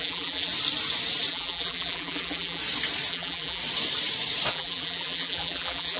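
Kitchen faucet running steadily into the sink, a continuous hiss of flowing water, with a few faint light knocks from items being handled in the basin in the second half.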